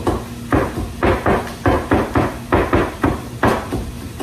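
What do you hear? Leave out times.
Chef's knife mincing peeled garlic cloves on a wooden cutting board.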